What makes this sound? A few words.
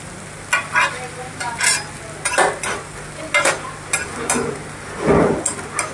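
spatula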